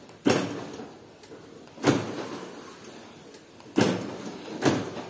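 Nissan Sunny N16's central door-lock actuators clunking as the remote key fob locks and unlocks the car: four sharp clunks, the last two close together, the repaired central locking at work.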